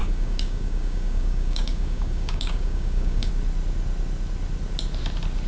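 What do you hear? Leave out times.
Irregular clicks of a computer mouse and keyboard, a dozen or so short, sharp clicks spaced unevenly, over a steady low electrical hum.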